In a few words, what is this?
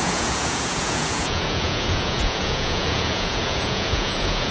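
waterfall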